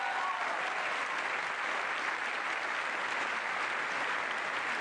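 Audience applauding, a steady, dense sound of many hands clapping.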